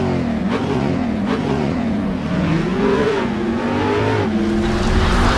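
Car engine revving: a few quick revs that rise and fall in pitch, then a longer climb about three seconds in, settling into a steadier held note near the end.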